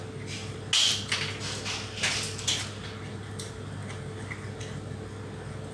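Eating sounds at a table: one sharp click about half a second in, then a few softer clicks and smacks, over a steady low hum.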